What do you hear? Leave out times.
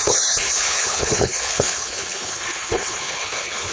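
A John Deere 4430's six-cylinder diesel runs at a distance while it pulls a Vermeer round baler. It sits under a steady hiss and frequent low bumps from wind or handling on the microphone.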